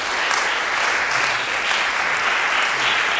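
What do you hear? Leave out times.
Audience in a concert hall applauding steadily.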